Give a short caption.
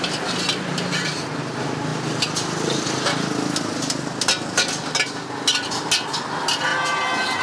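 Metal ladle scraping and clacking against a steel wok as noodles and greens are stir-fried, over steady sizzling, with many quick sharp clinks.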